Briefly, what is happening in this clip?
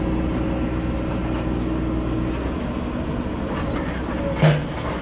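Construction machinery's engine running steadily.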